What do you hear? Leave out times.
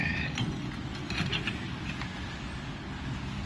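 Metal clanks and knocks of fuel-delivery hose fittings being moved between tanks.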